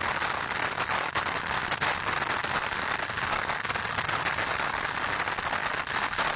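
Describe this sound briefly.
Steady, loud rumble and hiss of wheels rolling over rough, gravelly pavement, shaken through a camera mounted just above the road surface.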